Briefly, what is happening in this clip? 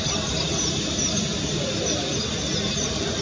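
Outdoor ambience.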